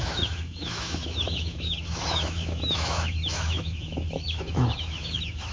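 A large flock of two-day-old broiler chicks peeping constantly, many short falling cheeps overlapping, over a steady low hum.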